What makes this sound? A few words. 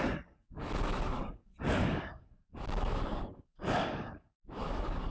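breathing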